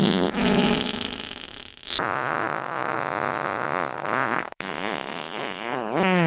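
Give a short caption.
Brushless motors of a 5-inch FPV quadcopter (2206 2700KV motors on 5x4.3 props) whining, the buzzy pitch sweeping up and down steeply as the throttle changes.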